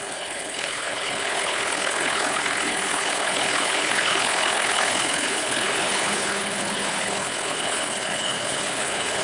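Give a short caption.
Radio-controlled scale model UH-1 Huey helicopter flying, a steady mechanical whine mixed with rotor noise.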